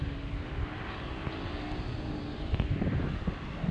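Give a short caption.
Wind buffeting the microphone over the drone of the towing speedboat's engine, its pitch wavering slowly up and down.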